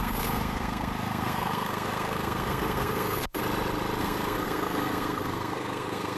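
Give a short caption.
Small petrol engine of a walk-behind tiller running steadily under load while tilling soil, with a few brief louder swells.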